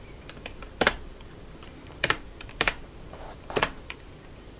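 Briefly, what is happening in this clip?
Keys on a computer keyboard tapped one at a time, slowly and unevenly, as a serial number is typed in. The clicks are faint.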